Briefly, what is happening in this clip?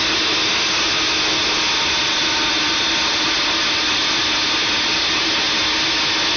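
A 600-watt Cuisinart countertop blender running steadily at speed, whipping eggs while oil is drizzled in to emulsify mayonnaise.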